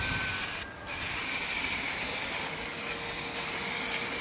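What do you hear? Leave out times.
Aerosol primer spray can hissing steadily as a coat of primer is sprayed over a steel wheel rim.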